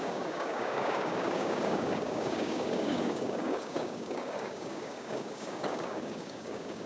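Wind blowing across the camera microphone: a steady rushing noise that swells and eases slightly.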